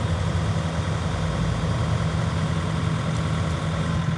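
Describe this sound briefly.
Kobelco SK85 MSR excavator's diesel engine idling steadily.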